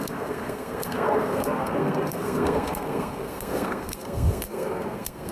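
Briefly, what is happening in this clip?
Bonsai scissors snipping off the shoot tips of a Japanese maple.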